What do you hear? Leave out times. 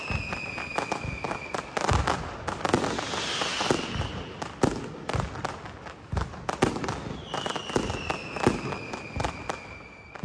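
Aerial fireworks display going off: a dense run of bangs and crackling reports.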